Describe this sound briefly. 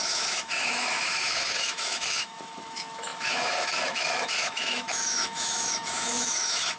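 A lathe tool scraping and cutting into spinning wood: a rough, rasping hiss in repeated passes, broken by three short pauses, with a steady whine underneath.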